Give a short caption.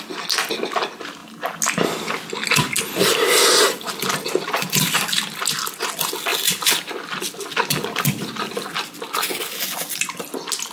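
Close-miked eating sounds: slurping ramen noodles and chewing.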